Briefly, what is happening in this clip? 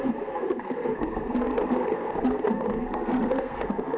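Underwater pool sound picked up by a submerged camera: a loud, steady, muffled hum with bubbling and scattered clicks as swimmers stroke past the lens.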